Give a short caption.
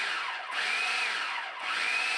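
Food processor motor pulsed on and off, chopping whole grain bread into fine crumbs: a steady whine that slides down in pitch each time it is released.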